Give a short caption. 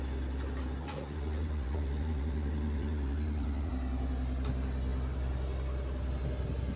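Diesel engine of a Kobelco SK200 excavator running steadily under load as it digs and loads a dump truck.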